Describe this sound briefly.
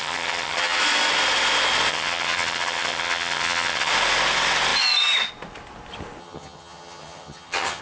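Power drill boring out a damaged 6 mm dowel pin hole in a Porsche 912 crankshaft, guided through the flywheel.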